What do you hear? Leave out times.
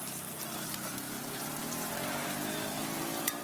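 Sliced onions and eggs frying with a steady sizzle on a large flat iron griddle.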